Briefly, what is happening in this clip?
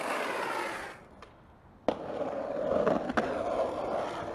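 Skateboard wheels rolling over rough pavement.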